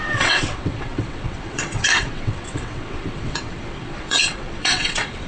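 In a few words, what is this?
cutlery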